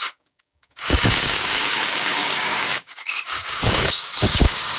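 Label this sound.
power drill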